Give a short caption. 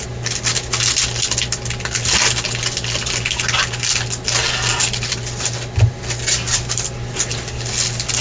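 Foil wrappers of Bowman Chrome card packs being torn open and crinkled by hand, with cards slid and stacked: a run of short, sharp crackles and clicks over a steady low hum.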